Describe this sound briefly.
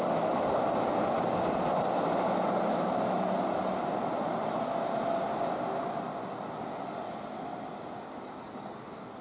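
A Keihan electric train running past on the Main Line, with the loud rolling noise of wheels on rails.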